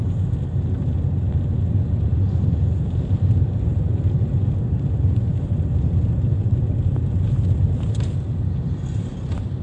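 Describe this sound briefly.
Low, steady rumble of a moving car heard from inside the cabin, road and engine noise.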